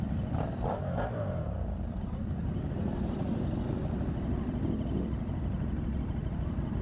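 Motorcycle engines running at low speed, close by, with a brief rising and falling rev about half a second in.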